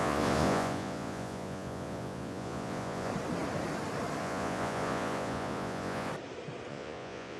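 Sea waves breaking on a beach and washing up the sand, with wind on the microphone; a wave crashes loudest just before half a second in. About two-thirds through, the surf gives way abruptly to a quieter, duller steady outdoor rumble.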